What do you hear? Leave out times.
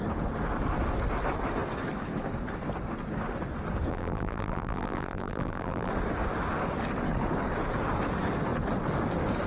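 Downhill mountain bike tyres sliding and scraping through loose dirt, with the bike rattling over the rough ground under heavy wind noise on the microphone.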